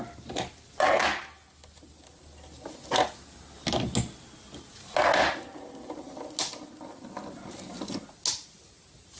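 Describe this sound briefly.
Metal clicks, knocks and scrapes of a socket driver turning the cutting-arm pivot nuts on a brake lathe cutting head, setting the arm tension.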